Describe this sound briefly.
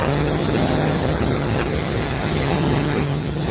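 Pressure washer spraying a jet of water onto a pickup's wheel and bodywork: a continuous, steady rushing hiss of water.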